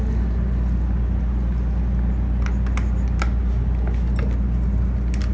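Steady low hum with a few light clicks and taps about two and a half to four and a half seconds in, from hands handling the oat packet and bowl on the counter.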